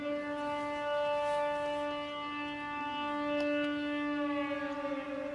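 413/455 series electric train moving through the switchback, giving a steady siren-like mechanical whine that rises slightly in pitch midway and then eases down.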